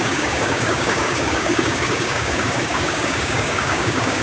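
Small rocky stream running over stones, a steady rush of flowing water.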